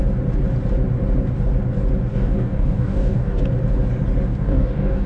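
Engine of a former steel fishing trawler idling steadily: an even low pulse with a steady hum above it.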